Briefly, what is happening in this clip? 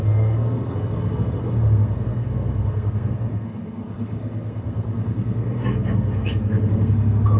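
Cabin drive noise of a Mercedes-Benz Citaro C2 K city bus with a ZF EcoLife automatic gearbox.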